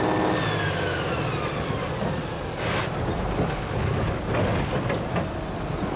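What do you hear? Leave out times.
Diesel engine of an 8x8 Tatra trial truck revving up and down repeatedly as it climbs over rocky ground under load.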